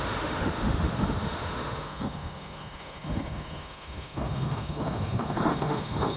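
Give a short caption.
Train of double-deck coaches with a DB class 143 electric locomotive rolling past as it pulls into the station: a low rumble of wheels on the track with irregular knocks.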